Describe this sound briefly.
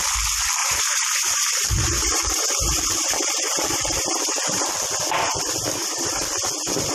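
Hot sugar-and-butter caramel sizzling and hissing as cold milk is poured onto it, the caramel seizing into lumps. A steady hiss that starts suddenly and eases off slightly.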